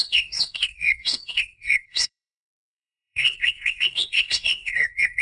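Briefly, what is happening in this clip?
Cucak hijau (greater green leafbird) singing.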